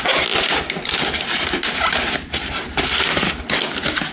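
Polystyrene foam cooler being worked loose inside a tight-fitting cardboard shipping box: foam rubbing and scraping against cardboard, with a string of irregular knocks.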